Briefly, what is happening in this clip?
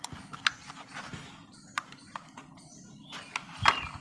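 Hard plastic toy truck parts clicking and knocking as they are handled and fitted together, with a few sharper snaps.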